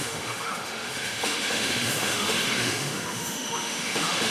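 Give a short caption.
Long-distance passenger coaches rolling past at close range, their wheels clattering over rail joints with irregular clicks and a faint high squeal now and then.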